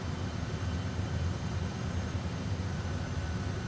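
Steady deep rumble and hiss of an Airbus A320 cockpit on an autopilot approach: engine and airflow noise, even throughout with no separate events.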